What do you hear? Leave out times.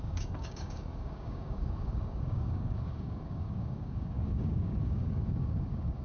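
Wind buffeting the microphone of a camera held outside a moving car, a heavy uneven rumble over the vehicle's road noise.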